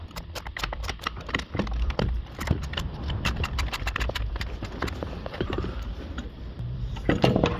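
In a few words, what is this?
hand tools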